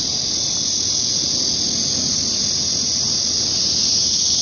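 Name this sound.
insects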